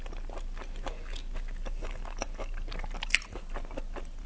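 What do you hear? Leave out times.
Biting and chewing of whole raw shrimp, the shells crunching and crackling in many small bites.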